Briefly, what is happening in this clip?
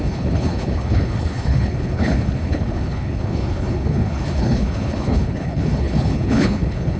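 Freight train cars rolling over a steel railroad bridge: a steady low rumble of wheels on rail.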